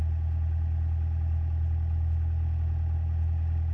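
Cessna 172SP's four-cylinder Lycoming engine running at low power on the ground, heard inside the cabin as a steady, even low drone.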